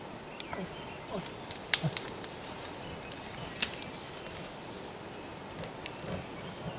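A black bear moving through brush and undergrowth close by: a few sharp snaps and clicks, the loudest two about one and a half seconds in, another about three and a half seconds in and a smaller one near the end.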